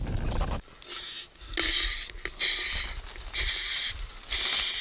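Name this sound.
beetle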